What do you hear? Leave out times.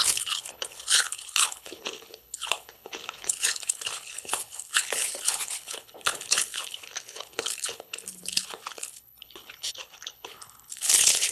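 Close-up crunching and chewing of crispy black pepper fried chicken.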